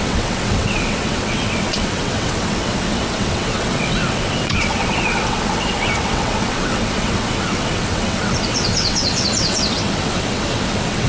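Outdoor field ambience: songbirds chirping in the distance over a steady hiss, with a quick high trill of about eight notes a little past the middle. A few sharp clicks stand out, the loudest about four and a half seconds in.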